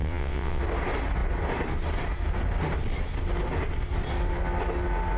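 Running noise of a train heard from inside the carriage: a loud, steady, low rumble of wheels on the rails, with a faint steady hum joining about three and a half seconds in.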